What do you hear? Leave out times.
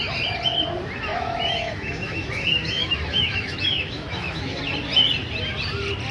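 Aviary of small parrots such as cockatiels chirping, many short calls overlapping.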